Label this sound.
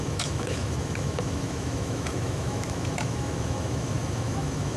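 camcorder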